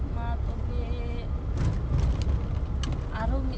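Steady low rumble of a car's engine and tyres heard inside the cabin of a moving car. Two brief knocks come about one and a half and two and a half seconds in.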